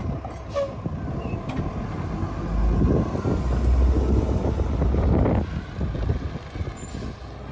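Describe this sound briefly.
Mack MR garbage truck's diesel engine running under the Leach rear-loader packer as it cycles, with several sharp bangs as trash carts are tipped into the hopper.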